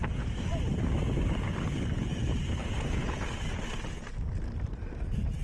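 Wind rushing over the microphone and the rumble of mountain bike tyres rolling fast over a rocky gravel trail, with a few short clicks and rattles from the bike.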